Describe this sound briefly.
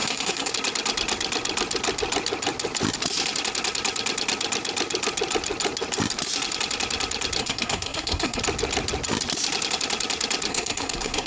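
Stuart Little Major hit-and-miss engine running: a fast, steady clatter of its valve gear and spinning flywheel.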